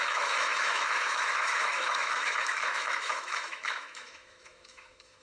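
Audience applauding, which dies away about four seconds in.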